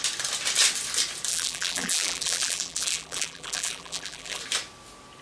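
Plastic candy wrapper crinkling and crackling in quick irregular rustles as it is handled and opened, stopping about four and a half seconds in.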